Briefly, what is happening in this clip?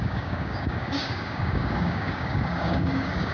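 FNM truck's diesel engine accelerating hard as the truck passes and pulls away.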